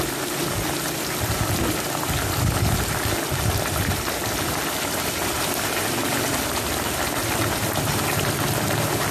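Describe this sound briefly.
Fish-sauce glaze bubbling and sizzling steadily around fried eggs in a frying pan.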